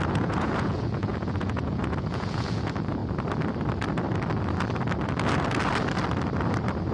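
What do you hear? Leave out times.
Wind buffeting the microphone over water rushing and splashing along the hull of a Tur 84 28-foot sailboat under sail.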